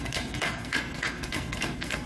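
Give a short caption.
A tarot deck being shuffled by hand.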